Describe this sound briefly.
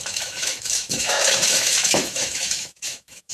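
Ferret scrabbling and rustling inside a fabric play tunnel: a dense crinkling rattle full of small clicks.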